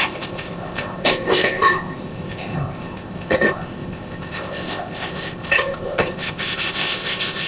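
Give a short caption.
240-grit sandpaper rubbed over a rusty motorcycle rim to take off the rust before primer. A few scattered knocks and clicks come first.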